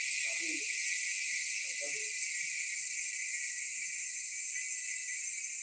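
Mountain bike's rear freehub buzzing as the wheel spins freely on its own: a loud, high, steady ratcheting hiss, the 'chainsaw' sound of a loud-engagement hub.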